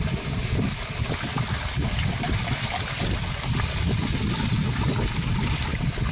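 Water gushing steadily out of an upright pipe outlet and splashing onto grass and into a steel pot. A heavy, uneven low rumble runs under the splashing.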